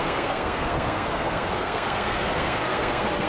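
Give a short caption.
Steady rush of waves and wind noise on the microphone, with the faint hum of boat engines running through it.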